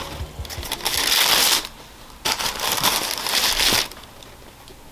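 Tissue paper inside a shoebox crinkling and rustling as it is pulled aside and a sneaker is lifted out. It comes in two bursts, the first louder, then goes quiet.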